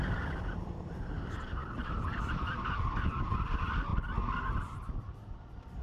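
Car tyres squealing as the sedan corners hard through an autocross course, a wavering squeal that dips briefly about half a second in and dies away about four and a half seconds in, over a low rumble of engine and road noise.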